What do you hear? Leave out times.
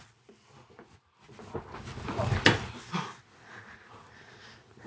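A man breathing heavily and raggedly after a struggle.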